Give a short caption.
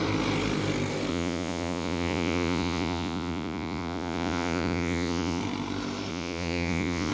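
Several racing go-kart engines running together in a pack.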